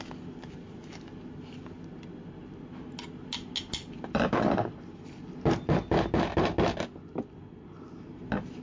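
Flathead screwdriver working at the main jet of a Honda GCV160 carburetor, metal on metal: scattered clicks and a short scrape, then a quick run of about eight sharp taps a little past the middle, and one more tap near the end. The jet is stuck in the gunked-up carburetor.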